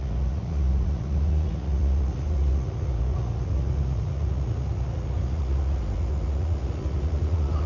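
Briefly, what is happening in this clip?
Cabin of an Alstom Coradia LINT 54 diesel railcar: a low rumble with a run of about eight short high beeps, the door-closing warning.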